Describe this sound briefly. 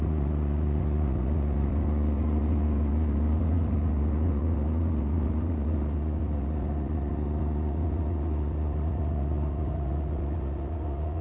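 Heavy truck's diesel at steady highway cruise, heard from close alongside: a loud, even, low drone with tyre and road noise. The truck is a 2007 Peterbilt 379 with a Caterpillar 3406E inline-six.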